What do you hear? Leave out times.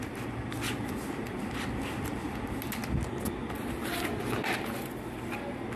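Plastic and foil packaging crinkling and rustling as a part is handled out of its cardboard box.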